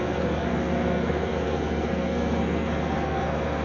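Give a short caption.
Steady drone of a ship's engine-room machinery: a constant hum with several steady low tones over a broad, even rushing noise.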